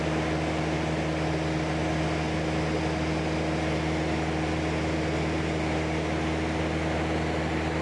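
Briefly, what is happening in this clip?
Light airplane's engine and propeller droning in cruise, heard from inside the cabin: a steady, even drone of constant pitch over a rushing hiss of airflow.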